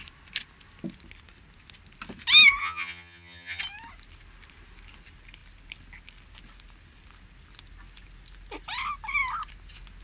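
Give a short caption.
Cats meowing.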